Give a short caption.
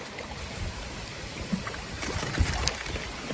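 Canoe paddling on calm water: paddle strokes and water lapping at the hull, with small knocks.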